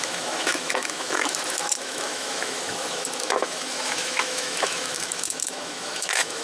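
Small metal parts clinking and clicking as an aluminium chainsaw-attachment mount and a flange nut are fitted by hand onto an angle grinder's spindle: irregular light taps and scrapes of metal on metal.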